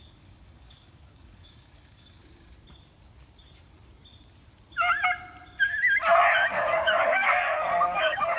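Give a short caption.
Pack of beagles baying on a rabbit's trail.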